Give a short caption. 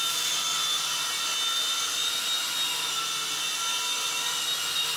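Electric motors and coaxial rotors of a cheap two-channel toy RC helicopter running steadily as it hovers: a high whine whose pitch wavers a little as the throttle shifts.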